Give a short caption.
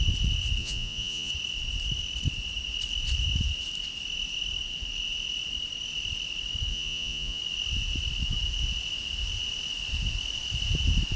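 Crickets chirring in one unbroken, steady high note.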